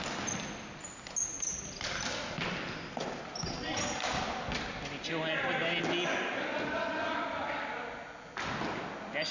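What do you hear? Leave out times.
Ball hockey in play on a gym floor.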